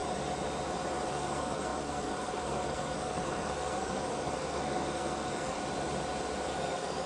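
Countertop blender running steadily at high speed, blending sea moss into gel.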